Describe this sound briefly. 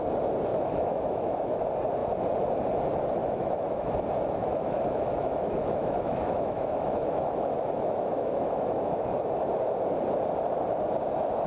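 Steady, muffled rushing of wind and propeller noise, picked up by the onboard camera of a Bixler 3 foam RC plane in flight.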